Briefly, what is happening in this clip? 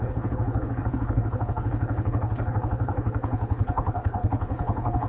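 Motorcycle engine running at low speed, swelling louder several times as the throttle is opened.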